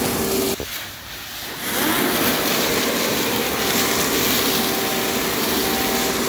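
Battery-powered leaf blower running at a steady high whine with a rush of air. It cuts out about half a second in and spins back up about one and a half seconds in, then runs steadily.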